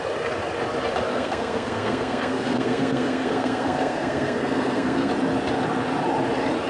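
OO gauge model Class 101 diesel multiple unit running along the track: a steady motor and wheel hum that grows louder about two seconds in as the train passes close, with a few sharp clicks from the wheels on the track.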